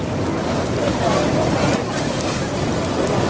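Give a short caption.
Fast-flowing, churning river water rushing and splashing against the stone steps, a steady loud noise, with wind buffeting the microphone.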